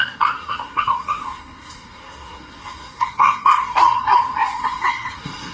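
Dog whining in short, high yips that drop a little in pitch, in two quick bouts of several calls each.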